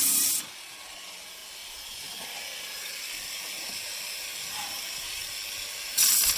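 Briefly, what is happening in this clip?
Makita 125 mm sander with an 80-grit disc running against a wooden sash window frame, smoothing off the leftover paint and wood after rough stripping.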